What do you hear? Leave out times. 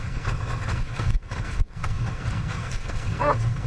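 Wind buffeting and water rushing past an action camera worn on a windsurfer planing at speed.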